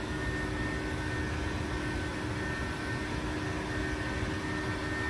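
Handheld electric heat gun running steadily, its fan blowing with a constant hum and a thin high whine, as it heats vinyl wrap film.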